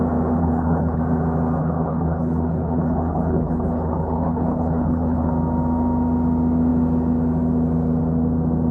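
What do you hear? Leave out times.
Large gongs played continuously with soft mallets: a dense, steady wash of overlapping ringing tones that slowly shift and swell, with no sharp strikes.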